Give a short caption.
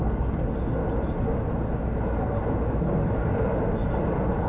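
Running noise inside a JR 683 series limited-express motor car at speed: a steady rumble of wheels on rails and the car's traction equipment, with faint held tones above the rumble.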